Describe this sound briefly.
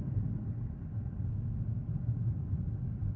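Kia Seltos's engine and road noise heard from inside the cabin.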